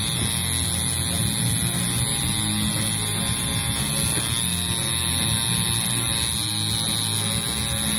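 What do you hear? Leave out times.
Coil tattoo machine buzzing steadily as it runs against the skin.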